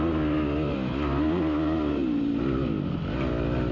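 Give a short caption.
Dirt bike engine being ridden on a trail, revving up and dropping back again and again as the throttle is opened and closed.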